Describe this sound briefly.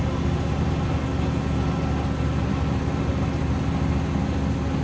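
Engine of a truck-mounted well pump hoist running steadily while it lifts well pipe out of the well.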